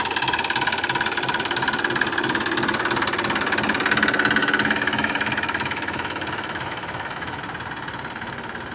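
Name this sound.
tractor engine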